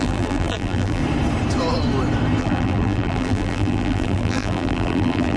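Steady low rumble of road and engine noise inside a moving vehicle's cabin, with faint voices now and then.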